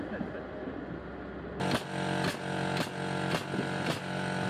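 Pneumatic nail gun driving nails into an OSB wall panel: six sharp shots about half a second apart, starting nearly two seconds in, over a steady mechanical hum.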